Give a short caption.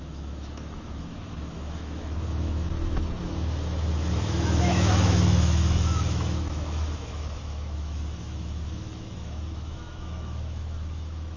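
Road traffic.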